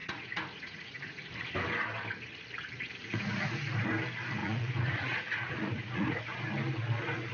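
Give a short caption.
Sliced onions sizzling in hot oil in a large aluminium pot, a steady hiss.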